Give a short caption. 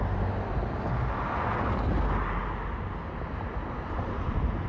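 Car driving through city traffic.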